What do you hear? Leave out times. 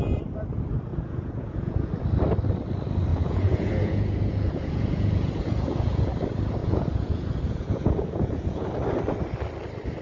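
Wind buffeting the microphone on a moving motorcycle, with engine and road noise underneath.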